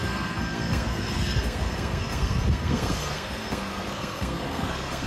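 Harbour Air de Havilland Canada Otter floatplane taxiing on the water, its single turboprop engine and propeller running steadily, with a thin high whine over a low drone.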